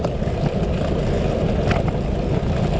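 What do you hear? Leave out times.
Wind rushing over the microphone of a moving bicycle: a steady low rumble, with a few faint clicks.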